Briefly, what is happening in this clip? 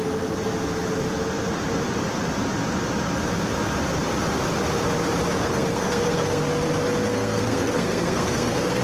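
PKP EP09 electric locomotive starting a passenger train away from the platform: a steady running hum.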